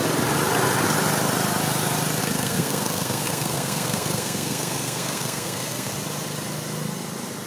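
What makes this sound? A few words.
engine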